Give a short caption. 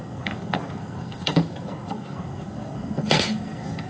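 Irregular sharp taps and knocks over a low steady background.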